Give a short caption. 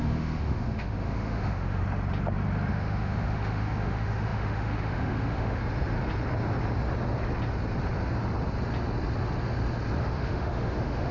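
BMW R 18 Transcontinental's 1,802 cc boxer twin running steadily at city cruising speed, mixed with wind and road noise.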